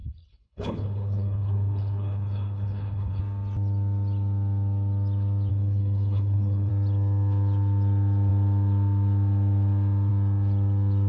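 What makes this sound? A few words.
electric motor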